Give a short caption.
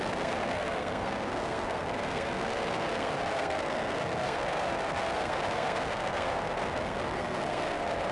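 A motorcycle on the move at steady speed: loud, steady rush of wind over the microphone, with the engine running underneath.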